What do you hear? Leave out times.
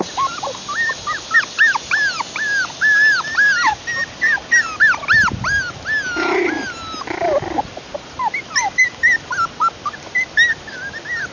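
Six-week-old bichon-poodle puppies whimpering and yipping.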